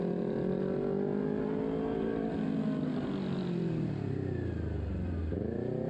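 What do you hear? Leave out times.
Kawasaki Ninja 250 Fi's parallel-twin engine under way, revving up and dropping back again and again as the rider works the throttle and gears. The pitch climbs smoothly.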